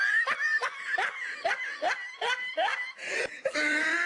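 High-pitched laughter: a string of quick 'ha' sounds, each rising in pitch, about three a second, then one long drawn-out note near the end.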